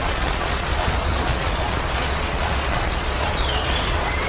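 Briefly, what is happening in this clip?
Steady rain hissing with birds calling over it.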